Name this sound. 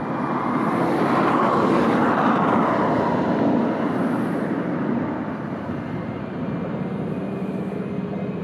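vehicle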